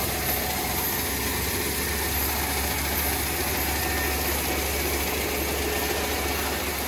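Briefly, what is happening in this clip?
Kubota ER470 combine harvester running steadily as it cuts standing rice.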